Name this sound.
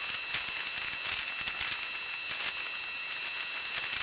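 background noise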